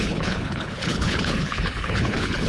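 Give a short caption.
Mountain bike riding over a dirt forest singletrack: tyre and trail noise with wind on the microphone, broken by frequent knocks and rattles as the bike goes over bumps and roots.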